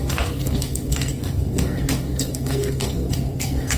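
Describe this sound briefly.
Silicone spatula stirring thick, sticky churro dough in a steel kadhai, making soft irregular squelches and light ticks as beaten egg is worked into the warm dough.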